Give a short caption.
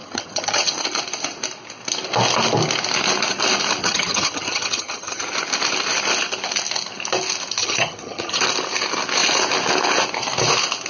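Plastic mailer envelope and a clear plastic product bag crinkling and rustling in the hands as the package is opened and its contents slid out, in irregular crackles with a few louder bursts.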